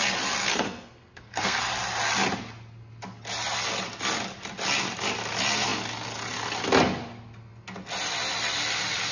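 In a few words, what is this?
electric ratchet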